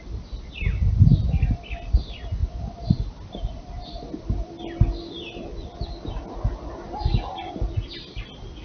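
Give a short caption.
Small birds chirping, many short high chirps throughout, with low irregular thuds of footsteps underneath.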